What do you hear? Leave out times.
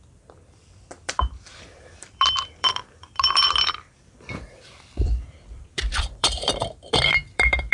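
Dishes and eating utensils clinking and scraping during a camp meal. A string of sharp clinks comes in loose clusters, some with a brief ringing tone.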